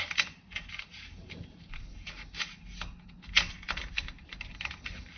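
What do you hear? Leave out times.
Irregular clicks, taps and light scrapes of small 3D-printed plastic mast gate parts being handled and pushed into the sail track of a sailboat mast, some taps much louder than others.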